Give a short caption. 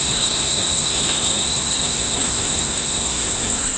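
Steady, high-pitched chorus of insects.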